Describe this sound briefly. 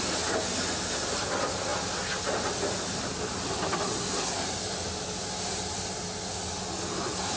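Hot-water pressure washer spraying a truck's chassis and wheels: a steady, loud hiss of the jet over a steady low hum.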